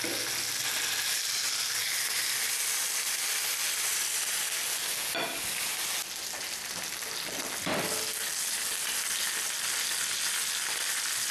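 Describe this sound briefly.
Fish pieces sizzling in butter and oil in a nonstick frying pan as their skin crisps.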